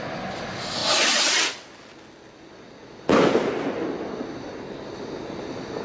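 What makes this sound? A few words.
firework rocket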